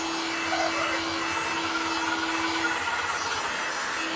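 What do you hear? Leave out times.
Electric heat gun running steadily, its fan blowing hot air with a steady whir and motor hum as it heats grey plastic scooter body panels.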